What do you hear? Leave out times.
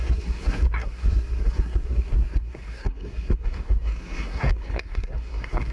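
Wind buffeting the microphone of an action camera mounted on a windsurf rig at speed, over rushing water and spray from the board.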